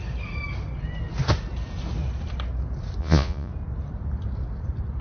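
Two sharp knocks about two seconds apart as fishing gear is set down and shifted in a small boat, over a low steady rumble; faint bird chirps early on.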